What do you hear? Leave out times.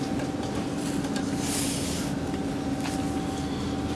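Traction elevator car travelling in its shaft.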